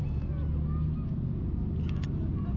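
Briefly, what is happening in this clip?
Cats chewing dry kibble close by.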